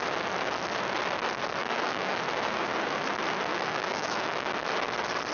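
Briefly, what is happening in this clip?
Jet engine of a jet-powered Smart car running as the car moves, giving a loud, steady rushing noise with no break.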